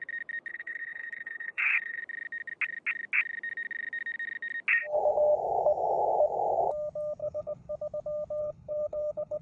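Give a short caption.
Amateur radio transceiver receiving Morse code: a steady beeping tone keyed on and off over receiver hiss.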